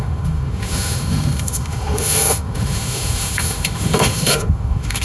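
Hands handling a plastic wiring connector in an engine bay: light rubbing and a few scattered clicks, over a steady low rumble.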